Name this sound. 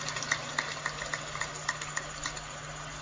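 hum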